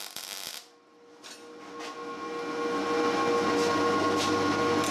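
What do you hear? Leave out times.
MIG welder striking two tack welds on steel rod.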